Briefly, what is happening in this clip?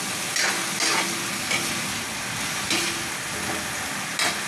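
Sliced sponge gourd (patola) sizzling in oil in a metal wok over a gas flame.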